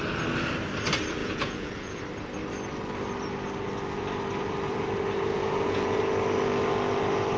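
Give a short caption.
New Holland FX60 self-propelled forage harvester and a Fendt tractor running together while chopping maize for silage: a loud, steady engine and cutter drone.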